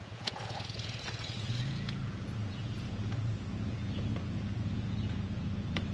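A steady low engine hum, louder from about one and a half seconds in, with two sharp clicks, one near the start and one near the end.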